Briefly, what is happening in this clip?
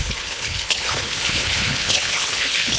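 Raw jackfruit and potato pieces sizzling in hot oil in a kadai, with a spatula clicking and scraping against the pan as they are stirred.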